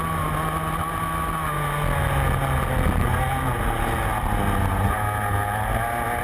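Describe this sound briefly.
Rotax Mini Max 125cc two-stroke kart engine heard from on board under racing load, its pitch climbing as it accelerates and dropping each time the driver lifts for a corner, several times over.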